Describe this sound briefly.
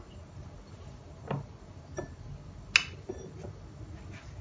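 A metal spoon knocking and scraping against small glass bowls while ingredients, among them butter, are spooned into a bowl of chopped parsley.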